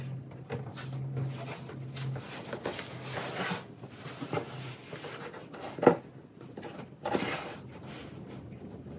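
A large cardboard box being moved and handled, its sides rubbing and scraping in irregular rustles, with a sharp knock about six seconds in and a louder scrape soon after. A low hum runs under the first half.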